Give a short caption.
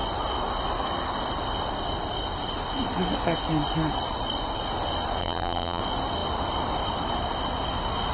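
A faint, steady chorus of crickets trilling at several high pitches at once.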